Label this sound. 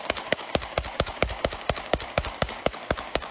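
gunfire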